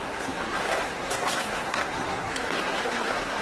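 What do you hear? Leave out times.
Shallow, rocky stream running over stones, an even rush of water. A few sharp splashes stand out from it as rubber boots wade through the current.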